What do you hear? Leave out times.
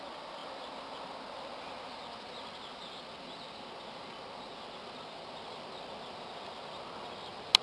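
Steady outdoor background rush.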